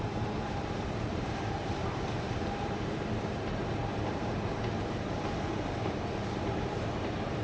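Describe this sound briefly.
Container ship OOCL Busan under way at close range: a steady low rumble from its engines, with a constant hum over it.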